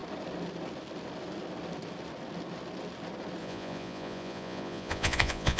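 Fast typing on a computer keyboard: a rapid run of clicks starting about five seconds in, over a faint steady background hiss.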